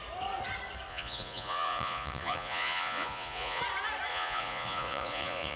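Handball bouncing and striking the court floor during play, amid players' shouts and voices from the stands, echoing in a large sports hall.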